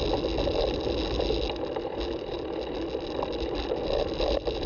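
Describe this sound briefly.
Road bicycle ridden uphill on asphalt: the steady rumble of road vibration and rattling picked up through the handlebar-mounted camera, with wind on the microphone.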